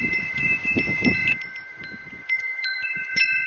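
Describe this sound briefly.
Wind chime ringing in the breeze.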